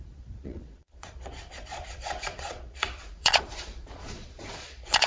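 Hands rubbing and handling the opened plastic handlebar housing and wiring of an electric scooter. There is a sharp click about three and a half seconds in and a quick double click a little after five seconds.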